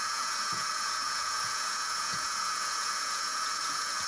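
Bathroom sink tap running, a steady stream of water splashing into the basin with an even hiss.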